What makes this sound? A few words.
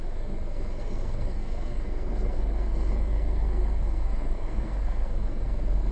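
car engine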